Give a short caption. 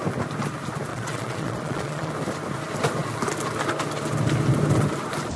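Tuna fishing boat at work: the vessel's engine running steadily under a wash of water spray, with scattered clicks and knocks from poles and tuna landing and flapping on the deck.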